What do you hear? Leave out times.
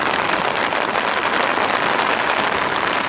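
Steady rain falling, a dense hiss of many drops.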